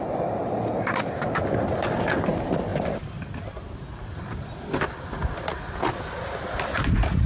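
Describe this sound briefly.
Skateboard wheels rolling on concrete, with sharp clacks from tail pops, board slaps and landings.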